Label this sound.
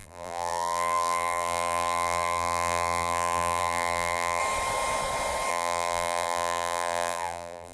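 air blower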